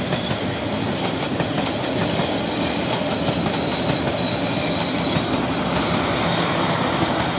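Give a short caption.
Empty passenger coaches rolling past on the track, with a steady rumble and clatter of wheels.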